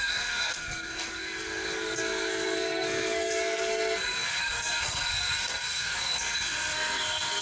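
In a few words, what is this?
train horn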